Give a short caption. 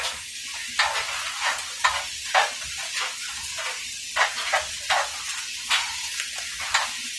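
Peppers, onions and sliced mushrooms sizzling in a frying pan with a steady hiss, while a utensil stirs them with irregular clicks and scrapes against the pan.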